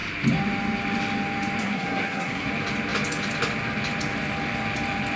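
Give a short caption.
CNC router's Z-axis stepper motor jogging the spindle down toward the touch plate.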